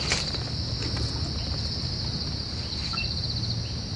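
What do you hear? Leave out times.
Forest insects trilling steadily on one high pitch, pulsing in places.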